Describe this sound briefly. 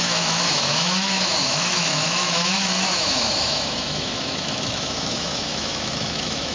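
A chainsaw's small engine idling and revving up and down as fallen tree branches are cut up.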